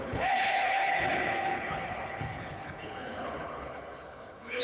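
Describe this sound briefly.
Indoor futsal being played in a sports hall: players' voices calling out across the court, with the sharp thuds of the ball being kicked and bouncing on the hard floor, all carrying the hall's echo.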